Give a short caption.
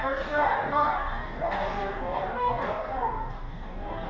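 Indistinct voices of several people talking and calling out at once, with a few short knocks.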